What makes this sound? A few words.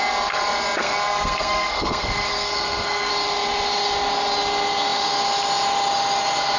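engine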